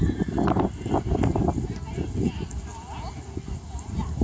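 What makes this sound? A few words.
voices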